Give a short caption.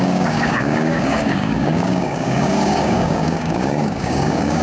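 Several demolition-derby cars' engines revving, overlapping, their pitch rising and falling again and again as the cars accelerate and back off.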